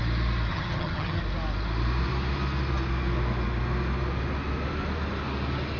An einer Trinkhalle nage einer Busstation. Der Klang der Stimmen der Stammgäste die davor stehen und ein startender und abfahrender Bus.
At a kiosk. The sound of the voices of the frequenters standing in front and a bus starting and departing.
Projekt - Stadtklang//: Hörorte - topographic field recordings and social ambiences
29 April 2014, 11:50